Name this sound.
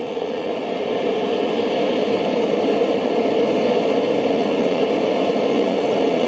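hammer on anvil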